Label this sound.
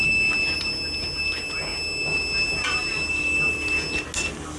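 buzzer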